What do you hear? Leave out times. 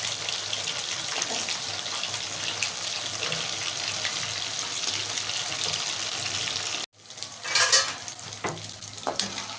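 Masala-coated fish pieces sizzling in hot oil in a kadai, a steady loud hiss of frying. Part way through the sound cuts off abruptly and comes back quieter, with a metal slotted spoon clinking and scraping against the pan as the fried pieces are turned and lifted.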